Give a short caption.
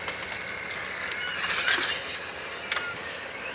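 Jeep Wrangler JK engine running at low revs, rising and falling as it crawls over rocks and a log.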